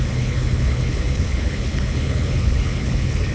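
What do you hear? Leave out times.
Car cabin noise while driving on a snow-covered road.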